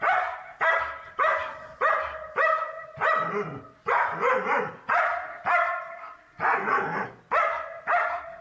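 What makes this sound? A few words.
dog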